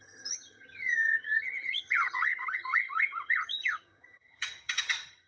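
White-rumped shama singing: a falling whistle, then a fast run of sharp up-and-down whistled notes. A short harsh, noisy rasp follows near the end.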